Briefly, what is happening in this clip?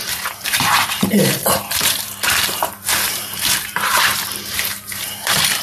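Hands mixing and squeezing shredded savoy cabbage with tomatoes and oil in a baking tray.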